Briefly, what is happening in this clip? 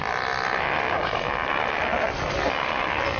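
A flock of flamingos calling together in a dense, continuous chorus during their group courtship display.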